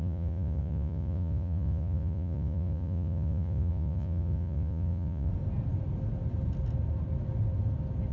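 Airliner cabin noise just after takeoff: the engines and the air rushing past make a steady low rumble, with a faint steady hum above it.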